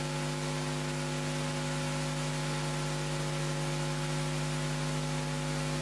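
Steady electrical mains hum with a buzzy edge over a constant hiss, unchanging throughout.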